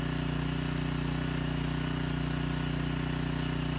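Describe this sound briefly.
Gas pressure washer.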